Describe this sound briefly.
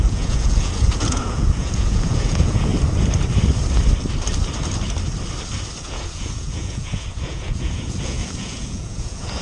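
Mountain bike running fast down a muddy dirt trail: wind buffeting the on-bike camera microphone over tyre rumble, with the bike clicking and rattling over bumps.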